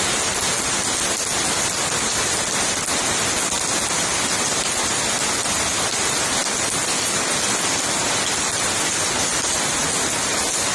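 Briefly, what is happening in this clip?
Steady rain falling on a fish pond: an even hiss dotted with many small ticks of drops.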